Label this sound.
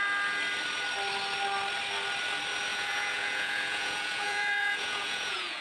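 router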